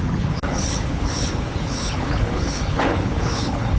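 Blue rock thrush fledgling calling: thin, high-pitched notes repeated about twice a second, starting about half a second in, over a steady low outdoor rumble.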